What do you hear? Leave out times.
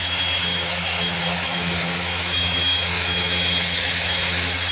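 Cordless mini polisher running steadily with a small pad on a carbon-fibre mirror cap: an even motor whir with a thin high whine held at one pitch throughout.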